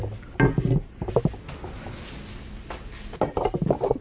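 Knocks, clunks and rattles of hockey gear being handled and pulled off wooden shelves: a few separate knocks in the first second and a busier cluster of clatter near the end.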